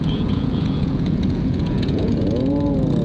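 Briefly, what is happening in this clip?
Several motorcycle engines revving up and down in slow-moving group traffic over steady wind and road noise.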